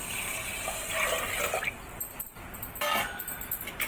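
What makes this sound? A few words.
pouring water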